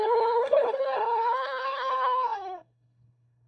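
A woman's long crying wail, one held, wavering note of about three seconds that drops slightly in pitch and stops suddenly.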